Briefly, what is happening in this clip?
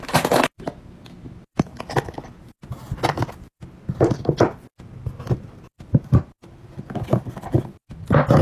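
Irregular clicks, taps and short scrapes of small items being handled and set into a makeup train case: plastic paint pots and tools placed in its trays, bottles set on its shelves.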